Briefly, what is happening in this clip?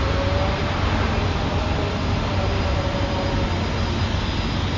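Tennant 5700 36-volt battery walk-behind floor scrubber running as it scrubs a wet concrete floor, a steady electric machine whine and hiss.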